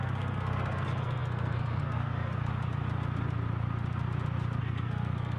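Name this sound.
car engine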